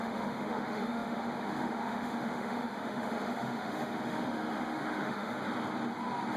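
Fire engine's diesel engine running steadily, under a steady hiss.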